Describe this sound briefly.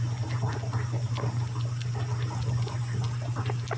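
Sugar glider making its contented 'happy' noise, a scatter of soft little clicks, over a steady low hum.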